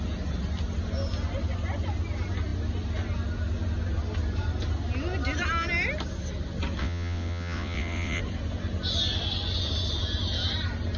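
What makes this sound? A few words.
boat engine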